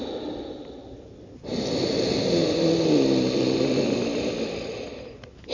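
Deep, slow breaths of a person lying belly-down doing crocodile breathing, pressing the belly into the floor on the inhale and pushing the air out on the exhale. One breath fades out, a full breath of about four seconds starts about one and a half seconds in, and another begins near the end.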